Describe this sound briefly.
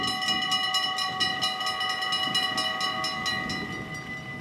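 Dutch level-crossing warning bells ringing rapidly and steadily.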